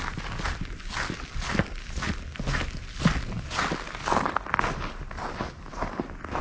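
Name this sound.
footsteps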